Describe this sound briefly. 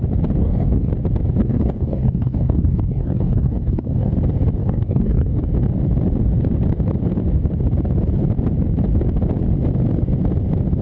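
Indian motorcycle's V-twin engine running steadily at highway cruising speed, mixed with wind rushing over the microphone.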